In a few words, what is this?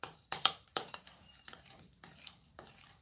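spoon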